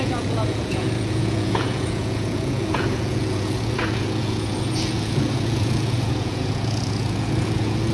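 Diesel-driven concrete pump running steadily during a large concrete pour, with a sharp knock about once a second.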